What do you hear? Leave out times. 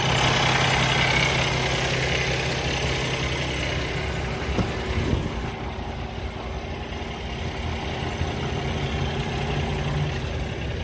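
2016 Freightliner semi truck's diesel engine idling steadily.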